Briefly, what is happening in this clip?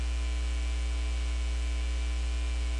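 Steady low electrical mains hum with a faint buzz of higher overtones, unchanging throughout.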